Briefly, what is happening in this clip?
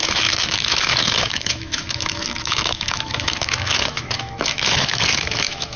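Packaging of a new brushless drone motor crinkling and rustling as it is opened by hand.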